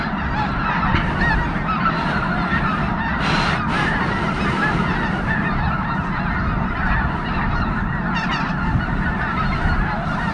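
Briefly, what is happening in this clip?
A huge flock of snow geese calling all at once: a continuous din of overlapping honks and yelps with no break.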